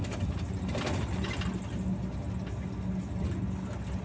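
Heavy truck's engine and road noise heard from inside the cab while cruising at highway speed: a steady low drone.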